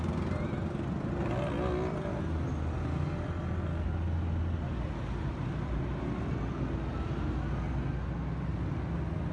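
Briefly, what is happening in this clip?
Busy city street traffic: car, motorcycle and auto-rickshaw engines running steadily close by, with people's voices mixed in.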